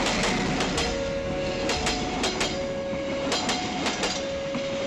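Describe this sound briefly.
A train running through a level crossing, its wheels clacking over the rail joints in quick clusters.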